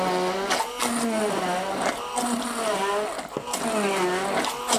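Yissvic 1200-watt stick blender motor running at speed, puréeing whole tomatoes without water in its beaker. The pitch sags and recovers about once a second as the blade takes up the load.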